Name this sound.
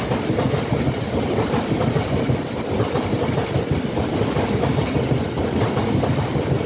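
freight train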